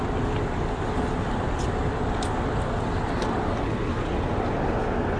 Wyszynskiego, Szczecin, Poland
City center ambiance.